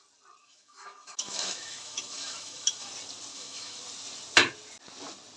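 Sliced onions and spices sizzling in hot oil in a steel kadai, the sizzle starting about a second in, while a metal spatula stirs them, scraping and clinking against the pan. A few sharp knocks of the spatula on the pan; the loudest comes a little past the middle.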